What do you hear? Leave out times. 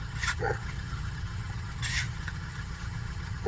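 A dog barking in short, scattered barks.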